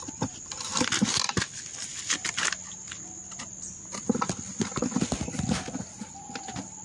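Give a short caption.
Irregular clicks and light metal knocks from a Honda CG125 motorcycle crankcase and its gearbox shafts being handled and worked loose by hand.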